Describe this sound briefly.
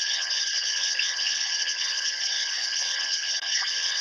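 Dense night chorus of insects and frogs calling from the bush around a waterhole. It is a steady, shrill trilling with many overlapping short chirps repeating throughout.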